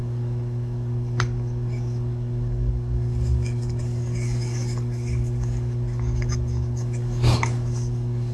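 Hands handling a hollow carved wooden puppet head with a brass-rod wooden-ball eye mechanism: light rubbing and scraping of wood against skin, with a sharp click about a second in and a couple more near the end. A steady low electrical hum runs underneath.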